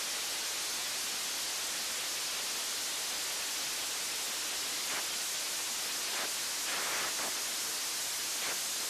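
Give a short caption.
Loud, steady hiss of compressed air rushing out of a duct-cleaning air-whip hose inside sheet-metal ductwork.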